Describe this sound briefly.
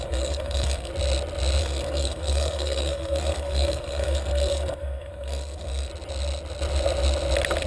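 Wind rumbling on a GoPro camera's microphone during a mountain bike ride on a paved road.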